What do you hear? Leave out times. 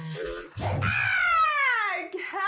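A woman's excited high-pitched shriek that slides down in pitch.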